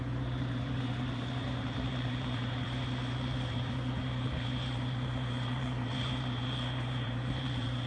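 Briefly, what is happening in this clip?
RTR40 rotator wrecker's engine running steadily under load with a thin high whine above it as the boom works, shifting slightly in pitch a few times.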